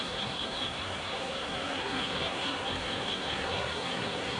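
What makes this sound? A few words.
insect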